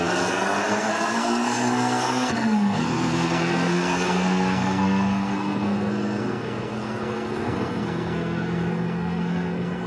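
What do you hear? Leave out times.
Mitsubishi 4G63 four-cylinder engine pulling hard down a drag strip, its pitch climbing and dropping at each gear change.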